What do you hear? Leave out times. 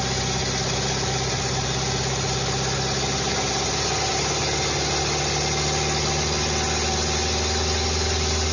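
Ferry boat's engine running steadily under way, with a loud rushing hiss.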